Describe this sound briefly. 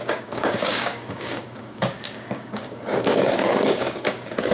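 A folding knife slitting the packing tape along a cardboard box's seam: a run of scratchy cuts and scrapes with the cardboard crackling under the blade.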